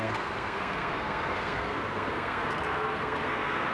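Boeing 787-9 jet engines running at taxi power as the airliner rolls past: a steady rushing hum with a faint steady whine.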